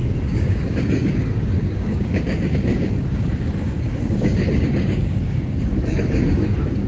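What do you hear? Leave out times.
Double-stack intermodal well cars of a freight train rolling past.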